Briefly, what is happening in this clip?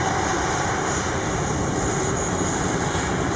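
Airbus A319 twin jet engines at takeoff thrust on the takeoff roll.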